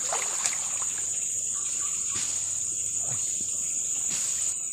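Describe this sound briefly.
A steady high-pitched insect drone.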